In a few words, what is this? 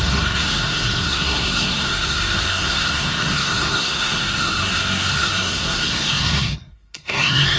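cordless drill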